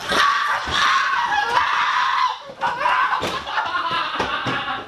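A man wailing in anguish, two long loud cries with a short break between them.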